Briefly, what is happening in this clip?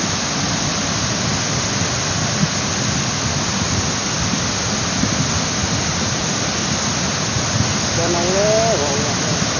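The swollen Ciliwung River in flood, its floodwater rushing in a steady, unbroken roar; the river is still rising.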